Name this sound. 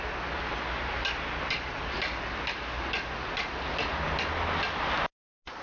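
footsteps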